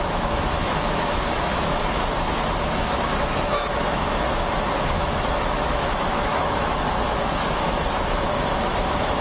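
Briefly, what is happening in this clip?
Steady road noise of a Nissan Altima driving at speed through a highway tunnel, heard from inside the car. The tyres and engine make a constant roar with a faint steady hum in it.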